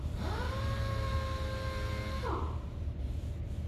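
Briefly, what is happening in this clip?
A power tool's motor whining at a steady pitch over a low hum.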